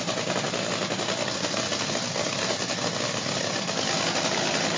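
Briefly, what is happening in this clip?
Dragster's V8 race engine running loud and rough through open exhaust headers on its first start after a rebuild.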